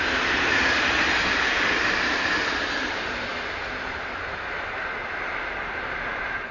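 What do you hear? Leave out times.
Electric-hauled passenger train passing at speed.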